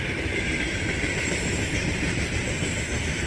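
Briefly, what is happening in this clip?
VL11M electric locomotive with a freight train: its approach grows steadily louder.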